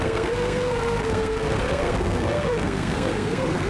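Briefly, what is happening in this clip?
FPV racing quadcopter's brushless motors whining.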